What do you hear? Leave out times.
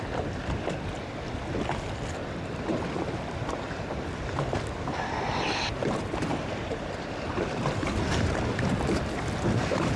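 Wind buffeting the microphone over choppy water, with irregular splashes and slaps of water and sailcloth around racing sailing dinghies.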